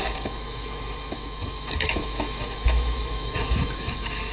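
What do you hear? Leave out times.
Steady low hum with scattered light knocks and clicks.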